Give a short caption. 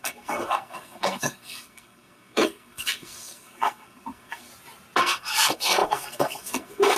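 Trading cards being handled and sorted on a table: cards sliding and rubbing against each other, broken by irregular sharp taps as cards and card cases are set down.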